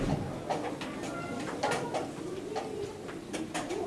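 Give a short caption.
Scattered sharp clicks and taps of wooden chess pieces being set down and chess clocks being pressed in blitz games, over a low murmur.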